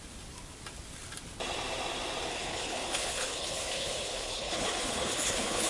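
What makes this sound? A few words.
tea leaves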